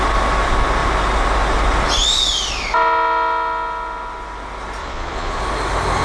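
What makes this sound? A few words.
diesel train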